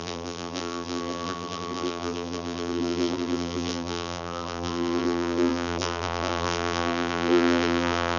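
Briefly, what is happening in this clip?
A flock of domestic pigeons cooing.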